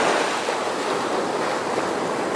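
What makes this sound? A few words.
waves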